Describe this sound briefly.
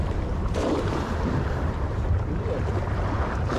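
Wind on the microphone over choppy sea water, with waves washing.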